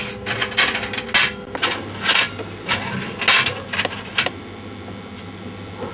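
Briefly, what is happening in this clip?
Scattered clicks and clinks of small screws and a screwdriver being handled while a vintage 16 mm sound projector's amplifier chassis is screwed into its case.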